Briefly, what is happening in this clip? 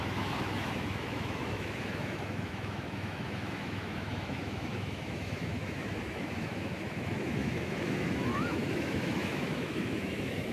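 Ocean surf breaking on a sandy beach.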